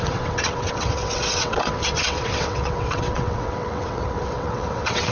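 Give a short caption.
Engine-oil dipstick being slid down its plastic tube and drawn back out, with scraping, rattling clicks.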